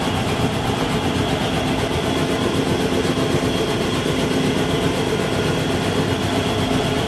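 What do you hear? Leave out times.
A motor running steadily.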